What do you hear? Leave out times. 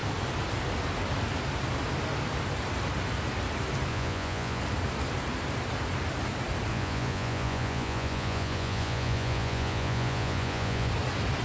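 Heavy rain pouring down onto tiled paving and plants, a steady, even hiss of falling and splashing water.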